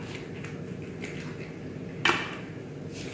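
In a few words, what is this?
hand handling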